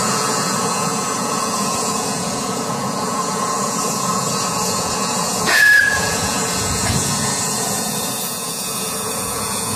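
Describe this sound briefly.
Steam locomotive hissing steadily as steam escapes around it.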